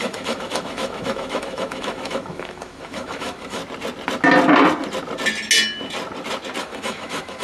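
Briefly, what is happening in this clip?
Cooking sounds in turn.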